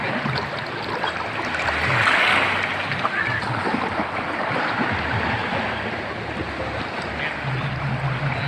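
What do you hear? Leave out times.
Small, gentle waves lapping and splashing against boulders at the water's edge, a continuous wash of water.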